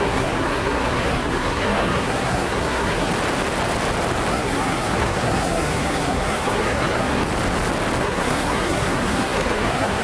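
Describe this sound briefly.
Quadcopter drone's propellers running steadily, with wind noise on the onboard camera's microphone.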